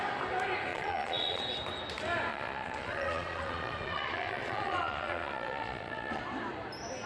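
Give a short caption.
Indoor volleyball play: sharp hits of the ball off hands and the hardwood gym floor, among players' calls and spectators' voices echoing in the large hall.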